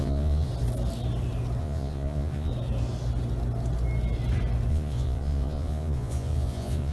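A steady low mechanical rumble, like a motor vehicle engine running nearby, holding at an even level throughout.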